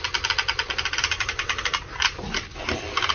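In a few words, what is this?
ratchet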